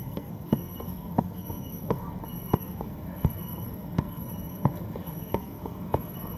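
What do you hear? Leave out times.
A soccer ball being juggled on the feet, kept up without a break.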